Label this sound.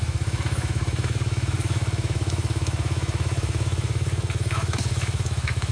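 rumble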